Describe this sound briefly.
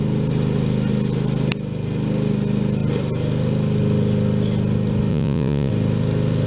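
Husqvarna ride-on lawn mower running steadily while mowing grass, its engine note holding even throughout.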